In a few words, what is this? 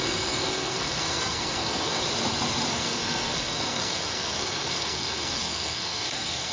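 camera shutter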